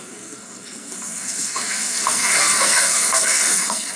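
New GE dishwasher running water inside its tub, a rushing, splashing hiss that grows louder over the first two seconds and then holds. A sharp click comes at the very start.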